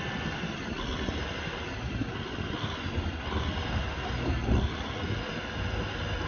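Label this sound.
tractor engine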